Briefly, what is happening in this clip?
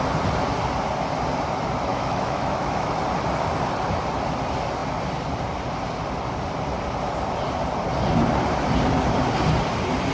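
Cabin running noise of a Singapore MRT CT251 train (Kawasaki Heavy Industries & CRRC Qingdao Sifang) travelling between stations: a steady rumble and rush of wheels on rail.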